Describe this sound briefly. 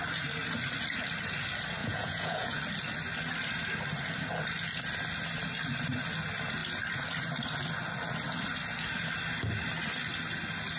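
Water running steadily from a tap into a sink, with a few short knocks.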